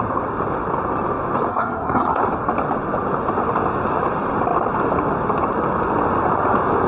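City street ambience: a steady hum of traffic with scattered clacks and knocks, the sharpest about two seconds in.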